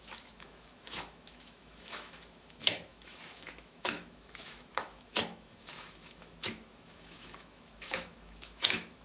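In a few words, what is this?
slime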